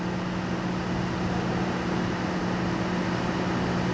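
Drilling rig machinery running: a steady drone with a constant low hum.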